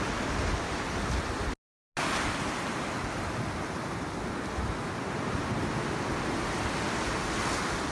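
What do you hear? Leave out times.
Small waves washing and churning against the shore and pier pilings, a steady rushing wash with wind rumbling on the microphone.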